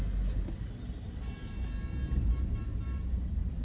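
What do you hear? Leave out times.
Steady road and engine rumble inside a car cabin in heavy traffic.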